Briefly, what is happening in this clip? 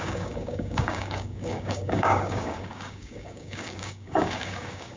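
Wet bread-cube stuffing being tossed and pressed in a disposable aluminium foil pan with a spatula and a hand: irregular soft crinkling and scraping of the thin foil, broken by a few sharper clicks.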